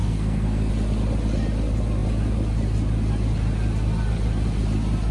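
Motorboat engine running steadily under way, a low, even drone with a constant rushing noise over it.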